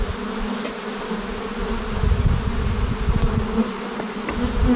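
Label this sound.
bees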